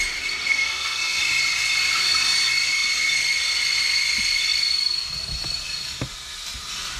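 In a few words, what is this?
machinery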